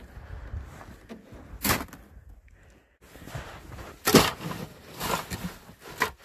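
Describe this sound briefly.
Footsteps crunching in snow with irregular sharp knocks and scrapes as a person moves about and handles an aluminium ladder against a snow-covered roof edge.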